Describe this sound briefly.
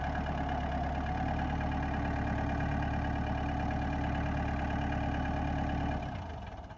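Tractor engine running steadily at an even speed.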